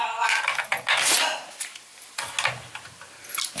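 A pet bird chattering in short, irregular bursts, with a few faint clicks and handling sounds.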